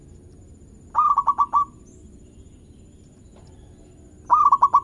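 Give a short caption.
Zebra dove (local perkutut) cooing.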